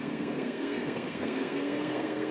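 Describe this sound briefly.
Four-wheeler (ATV) engine running under load as it is driven across a field, its pitch rising and falling several times as the throttle is opened and eased off.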